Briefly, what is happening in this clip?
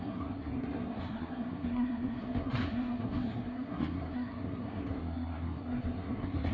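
Moving train heard from inside the cab of a GEU-40 diesel-electric locomotive: a steady engine drone with a constant hum, and scattered clicks and knocks from the wheels and rails.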